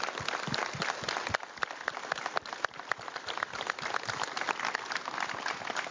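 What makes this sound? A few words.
crowd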